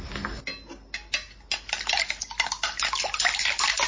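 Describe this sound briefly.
Kitchen cooking sounds. First, chopsticks stir a sauce being thickened with potato starch in an enamel pot.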